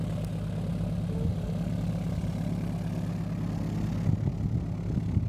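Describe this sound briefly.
Tow plane's piston engine and propeller running steadily on the ground, a low drone holding an even pitch.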